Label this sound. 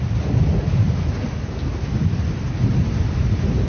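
thunder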